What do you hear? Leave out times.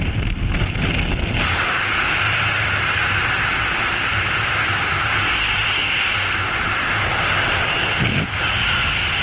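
Loud freefall wind rushing over a helmet-mounted GoPro camera's microphone.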